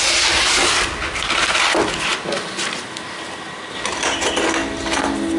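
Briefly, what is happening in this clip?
80-grit sandpaper being torn along a wooden straightedge.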